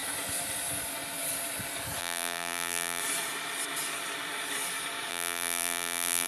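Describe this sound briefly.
Gravity-feed paint spray gun hissing as it sprays paint onto a sheet-metal gate, the hiss swelling and easing with each pass, over the steady drone of the air compressor feeding it.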